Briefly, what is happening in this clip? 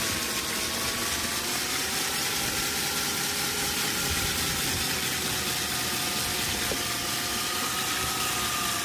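Electric stand-mounted core drill with a large diamond core bit running under load, wet-cutting a post-sleeve hole down through an asphalt court. The motor whine is steady, its pitch wandering slowly up and down as the load on the bit changes.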